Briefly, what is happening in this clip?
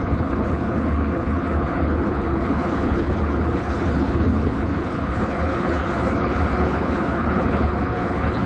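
Steady road noise of car traffic on the highway beside a bike path, with a rush of wind and a constant hum underneath whose pitch drops slightly late on.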